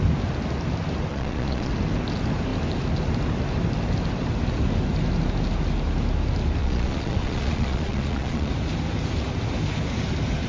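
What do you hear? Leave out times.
Muddy flash-flood water rushing past in a torrent, with heavy rain falling.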